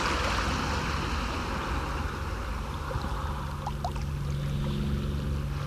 Baltic Sea, Nordstrand Dranske, Rügen - Stereoscopic Aircraft
Propellerplane above the se, along the coast, recorded with SASS and 1 JrF Hydrophone
13 August 2021, 17:00